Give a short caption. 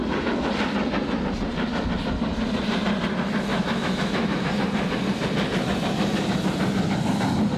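Steam locomotive working hard as it approaches and passes with a train of coaches, its exhaust beating over a steady rumble.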